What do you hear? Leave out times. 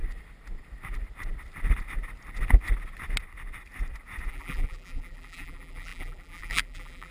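English setter running through forest undergrowth with the camera on it: constant rustling and brushing of grass and twigs.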